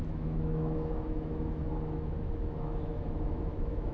Crossland Rd, Reading, UK - Abbey Amphitheatre
10 minute meditation sitting at the bottom of the small amphitheatre behind Reading Library (spaced pair of Sennheiser 8020s with SD MixPre6)
8 November 2017, 13:20